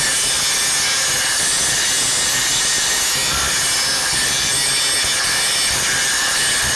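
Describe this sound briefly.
Angle grinder with a grinding wheel running steadily against a steel plate weld, cleaning up the 6010 root pass before the next pass.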